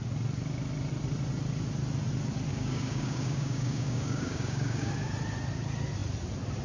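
Steady low hum of an engine running, with a faint rising whine from about four to six seconds in.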